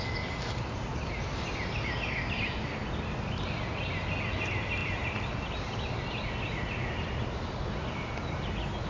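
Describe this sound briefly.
Several songbirds singing, with repeated chirps and trills overlapping, over a steady low rumble.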